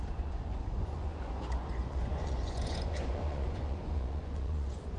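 Wind buffeting the camera microphone, a steady low rumble, with a few faint clicks.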